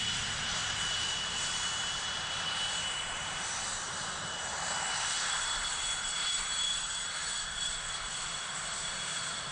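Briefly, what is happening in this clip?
A Boeing B-17 Flying Fortress's four radial piston engines running steadily as it rolls down the runway after landing, with a constant high whine riding over the engine roar.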